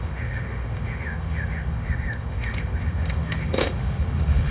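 Small birds chirping: a string of short falling chirps, two or three a second, over a low steady background rumble. A single sharp click almost four seconds in, as pliers squeeze a red tap-splice wire connector shut.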